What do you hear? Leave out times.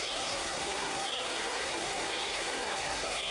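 Small birds chirping and singing, many short high calls scattered throughout, over a steady faint background hiss of open-air ambience.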